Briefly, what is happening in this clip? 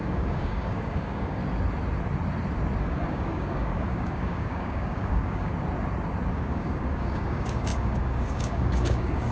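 Steady low outdoor background rumble.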